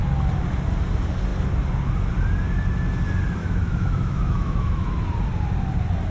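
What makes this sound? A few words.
ambulance siren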